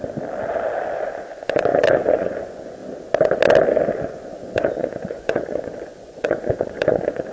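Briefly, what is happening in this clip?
New Year fireworks and firecrackers going off.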